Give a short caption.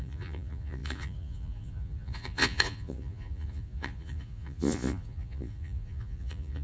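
Light clicks and taps of a metal Allen key turning small bolts in acrylic and plastic nest parts.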